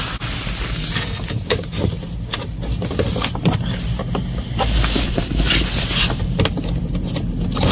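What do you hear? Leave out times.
Dashboard gap trim moulding being pressed and worked into the seam of a car dashboard by fingers and a plastic trim tool: irregular soft taps, clicks and scrapes on the plastic dash, with a steady low hum underneath.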